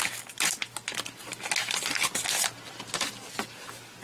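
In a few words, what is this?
card pack wrapper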